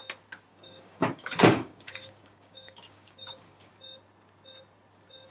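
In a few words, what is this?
patient monitor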